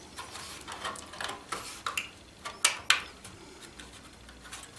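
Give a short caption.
Bouts of a sanding block rubbing across the ends of a bundle of thin wooden planking strips, mixed with light clicks and taps as the strips are handled and fanned together. The rubbing and clicking come in short clusters with pauses between, and a few sharper clicks stand out.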